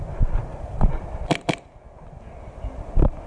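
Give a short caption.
Hurried footsteps on leaf litter and gravel.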